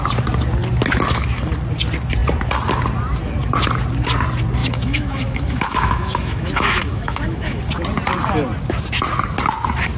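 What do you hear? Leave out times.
Pickleball paddles striking a plastic pickleball during a rally.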